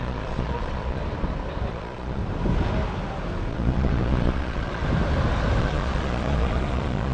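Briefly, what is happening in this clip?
A car engine running with a low rumble.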